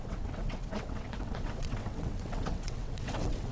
Yurt tent X sea wind at dusk
At the highest point on Gapa-do a round tent (Yurt?) has been erected...highly wind exposed without cover of trees...and looks over towards Jeju to the north and south toward Mara-do (Korea's southern most territory)...the tent design showed it's resilience in the relentless sea wind...
Jeju-do, South Korea, 14 December